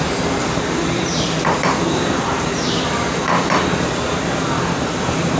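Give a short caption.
Silicone spatula stirring warm whipping cream and butter in a nonstick frying pan.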